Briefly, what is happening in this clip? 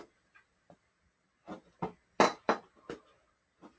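Hockey stick blade catching, tapping and passing back a small tossed ball.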